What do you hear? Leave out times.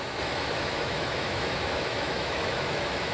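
Steady roar of jet engines and rushing air heard from inside a B-52H Stratofortress cabin.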